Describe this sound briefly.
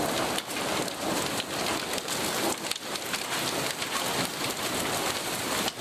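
Rain and small hail coming down steadily, with many sharp separate pellet hits on a wooden deck.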